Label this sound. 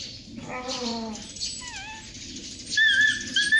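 puppy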